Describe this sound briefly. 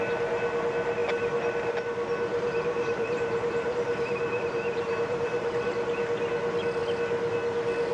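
Grade crossing warning bell ringing with rapid, even strokes while a slow freight train of covered hopper cars rolls through the crossing.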